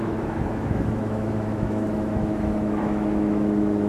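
A motorboat engine running steadily: a low, even hum at a constant pitch that grows clearer partway through.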